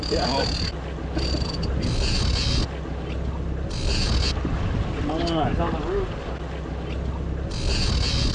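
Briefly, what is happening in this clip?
Fishing reels being worked against hooked fish.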